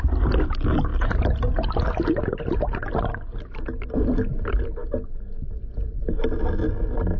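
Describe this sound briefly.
Seawater sloshing and splashing around the camera at the surface with a heavy low rumble.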